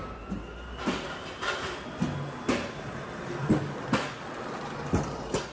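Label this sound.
warehouse clatter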